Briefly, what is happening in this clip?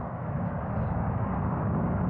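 Jet engine noise from an Airbus A319-111 with CFM56 turbofans rolling out after landing.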